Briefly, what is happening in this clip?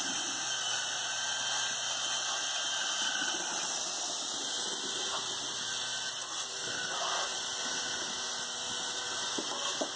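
Electric drill with a paddle mixer churning stucco in a bucket: a loud, steady motor whine whose pitch sags and recovers as the paddle loads up in the thick mix.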